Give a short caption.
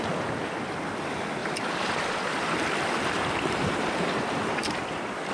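Surf washing over a coral reef shoreline, a steady rush of water with some wind on the microphone.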